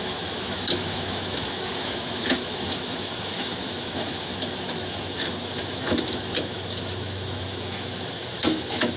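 Scattered sharp metallic clicks, the loudest near the end, as a large internal snap ring held in snap ring pliers taps and snaps against the steel bearing carrier while it is fitted to retain a Mercedes rear wheel hub bearing.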